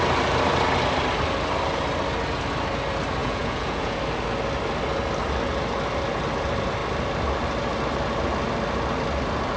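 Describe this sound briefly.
A DAF CF440's Paccar 440 bhp Euro 6 diesel engine idling steadily.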